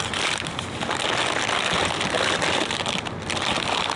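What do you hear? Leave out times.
Plastic snack wrappers crinkling and rustling as packets of chips and cookies are handled and sorted in a cardboard box, in a continuous run of short crackles.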